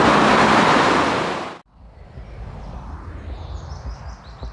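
Loud steady rushing noise that cuts off abruptly about one and a half seconds in, giving way to quieter outdoor ambience with low wind rumble. Near the end, a run of short, high, falling bird chirps.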